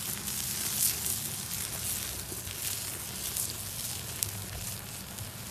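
Hamburger patties sizzling on aluminium foil over a wood fire, a steady hiss with scattered crackles from the burning wood.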